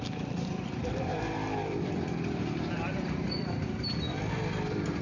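Several people talking indistinctly over the steady low running of a vehicle engine, with two short high chirps about three and a half seconds in.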